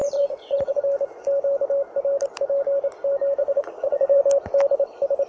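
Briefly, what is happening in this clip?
Morse code (CW) from a homemade 1 W shortwave transceiver, heard through a small portable speaker: a single mid-pitched tone keyed on and off in dots and dashes over receiver hiss.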